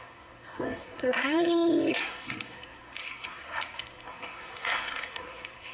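A child's voice giving one short held note that rises and then holds, set among light clicks and rustles of plastic toy pieces and wrappers being handled. A sharp click comes right at the start.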